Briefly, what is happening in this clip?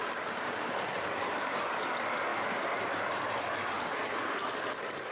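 A model train running on metal track: the metal wheels clatter steadily over the rails, with a rapid stream of fine clicks, heard close from on board the last wagon.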